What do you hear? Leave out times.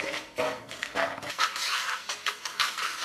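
Wooden spatula stirring and scraping in a pan of thick, bubbling sugar syrup, a quick irregular run of scrapes and clicks as the syrup boils down.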